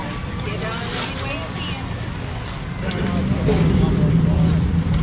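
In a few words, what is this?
voices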